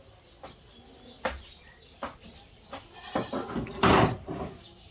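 A goat bleats once, loudly, about three and a half seconds in, after a few light clicks.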